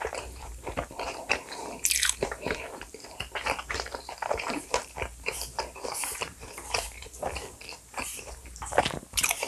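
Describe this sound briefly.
Close-miked eating sounds: a person chewing and crunching mouthfuls of gan-jjajang black bean sauce with onion chunks and a fried dumpling, with many irregular wet crackles and crunches.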